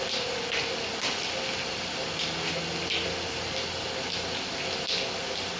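Nunchaku being swung and caught, giving short sharp clicks and clacks at an uneven pace, about one every half second, with one louder clack about five seconds in.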